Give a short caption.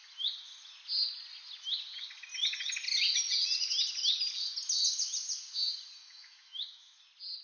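Small songbirds singing and calling: quick runs of high whistled notes that fall in short trills, mixed with repeated short rising chirps.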